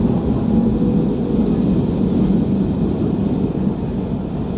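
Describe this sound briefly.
ATM series 900 (Meneghino) metro train heard from inside the carriage, pulling away.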